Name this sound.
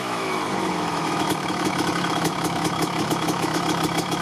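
dirt bike engine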